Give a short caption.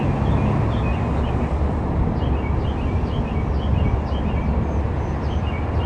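Steady street traffic noise.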